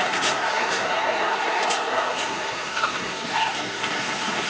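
Amtrak Amfleet passenger cars rolling past close by: a steady rumble with scattered clicks of the wheels over the rail joints. A drawn-out tone sounds over it for about the first two seconds.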